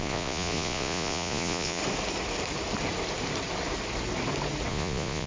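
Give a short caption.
Heavy rain pouring down steadily, in clips cut together.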